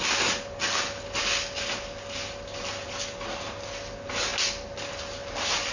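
Tissue paper wrapped around a bouquet rustling and crinkling as hands tie it with yarn and set it down, a string of short rustles, the loudest a little after the middle. A faint steady hum runs underneath.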